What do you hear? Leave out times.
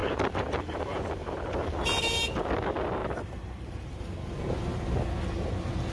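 Ride inside a moving auto-rickshaw: its small engine runs steadily.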